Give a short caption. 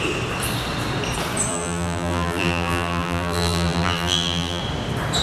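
Table tennis rally.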